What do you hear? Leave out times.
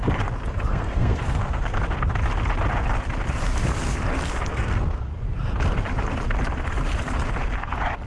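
Wind buffeting the microphone of a camera on a mountain bike going fast downhill, a heavy steady rumble, with tyre noise on dry dirt and tall grass brushing against the bike coming and going over it.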